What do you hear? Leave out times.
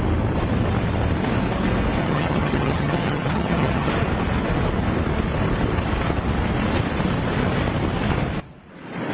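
Steady, loud, deep noise of a high-rise building collapsing in a demolition implosion.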